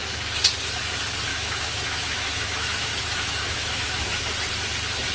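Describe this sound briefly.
Seafood deep-frying in hot oil in a wok.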